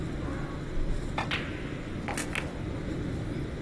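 A snooker shot: a sharp click of the cue tip on the cue ball about one and a half seconds in, then three quick clicks of the balls colliding about a second later, over the low hum of the arena.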